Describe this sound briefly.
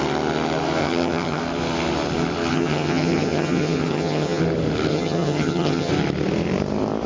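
Several speedway motorcycles' 500 cc single-cylinder methanol engines revving hard as they race round the track, their notes overlapping.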